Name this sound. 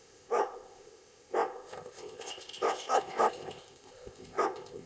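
dog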